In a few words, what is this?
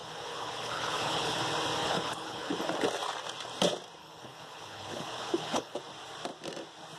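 pressure cooker lid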